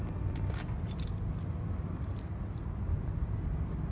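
BMW K100's inline-four engine idling with a steady low rumble. Light metallic jingles come about a second in and again a little past two seconds.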